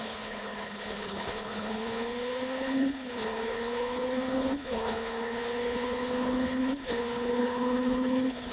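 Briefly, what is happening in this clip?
Kreidler 50cc two-stroke racing motorcycle engine revving hard, heard from on board.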